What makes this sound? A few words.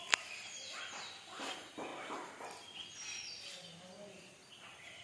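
birds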